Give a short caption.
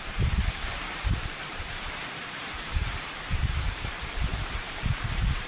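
A 72-metre, three-tiered waterfall, its water falling with a steady, even rush.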